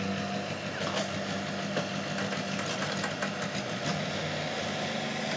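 Diesel engine of a compact JCB excavator running steadily, with a few short light knocks.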